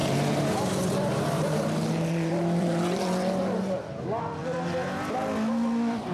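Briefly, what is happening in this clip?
Several autocross cars racing together on a dirt track. Their engines rev up and down repeatedly as they power through the corners, several engine notes overlapping.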